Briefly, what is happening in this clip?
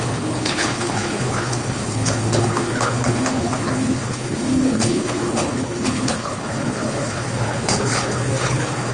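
Cauliflower pakoda deep-frying in hot oil in a kadai, sizzling steadily. A wire-mesh skimmer repeatedly scrapes and taps against the pan as the fritters are stirred and lifted out.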